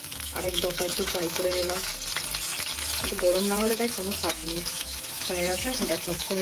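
Food frying in hot oil in a pan, a steady sizzling hiss. A wavering pitched sound, voice-like, comes and goes three times over it.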